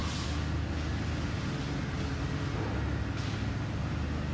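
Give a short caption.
Steady low mechanical drone under a constant rushing noise.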